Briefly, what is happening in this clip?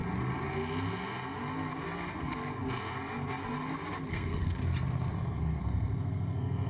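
Turbocharged race pickup's engine, close up, revving up and down repeatedly.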